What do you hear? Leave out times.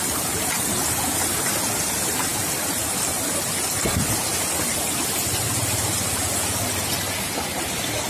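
Stream water rushing steadily over rocks, an even wash of noise.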